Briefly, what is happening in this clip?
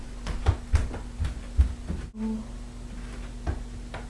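Knocks and thumps of a Bop It toy being thrown, caught and handled.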